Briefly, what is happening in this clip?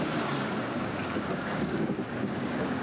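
Car driving on a wet road, heard from inside the cabin: steady engine drone and tyre noise on wet pavement.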